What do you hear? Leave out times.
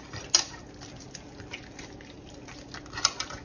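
Scattered clinks and knocks of a metal spoon and the meat against a ceramic plate as a marinade is rubbed by hand into a boneless lamb leg.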